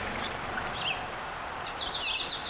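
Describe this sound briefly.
Small songbirds calling around a seed feeder: many short chirps repeating throughout, with several brief, rapid buzzy trills, over a faint outdoor hiss. A few sharp taps come through now and then.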